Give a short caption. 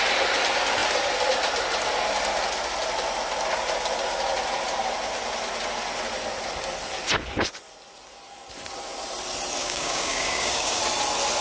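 Lionel O gauge electric model trains running on three-rail tubular track: a steady whir of the motors and gears with the rumble of metal wheels on the rails.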